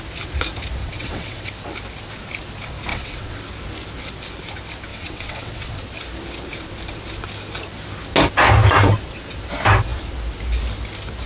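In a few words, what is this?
knife whittling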